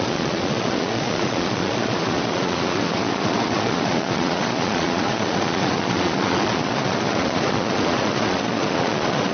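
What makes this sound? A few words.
river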